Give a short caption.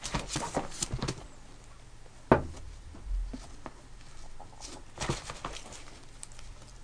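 A cat's claws scratching and raking a fabric cushion while she grapples and bites a ribbon toy, in irregular bursts of scratching and rustling with small clicks.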